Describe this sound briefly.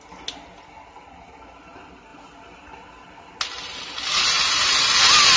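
Power drill driving a self-tapping screw into a PVC tube.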